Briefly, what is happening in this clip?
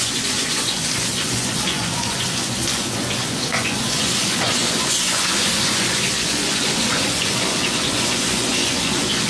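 Cut vegetables (potato, papaya and others) sizzling steadily in hot oil in a metal kadai on a gas stove, with a metal spatula stirring and scraping against the pan now and then. This is the spiced dry-frying stage, before water is added for the jhol.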